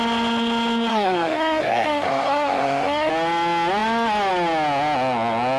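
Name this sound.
chainsaw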